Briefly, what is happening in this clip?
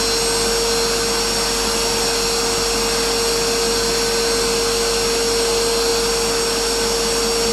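Henry canister vacuum cleaner running steadily with a constant whine, its floor nozzle worked over carpet.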